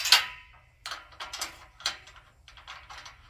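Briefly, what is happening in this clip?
Metal clinks and clicks as a bracket is worked into place between two metal motorcycle loading ramps.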